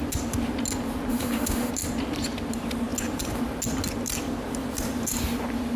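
Poker chips and cards being handled at the table: irregular light clicks and clacks, with a low steady hum underneath.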